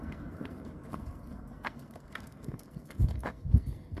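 Footsteps on a paved street, a light irregular click about every half second to second, with a few low thumps in the last second.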